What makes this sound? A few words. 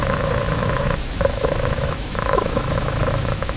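cat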